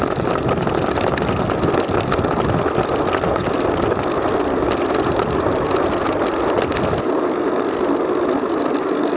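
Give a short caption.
Mountain bike ridden fast along a rough dirt road, heard through an action camera's microphone: steady wind rush and tyre noise, with frequent small rattles and knocks from bumps in the road.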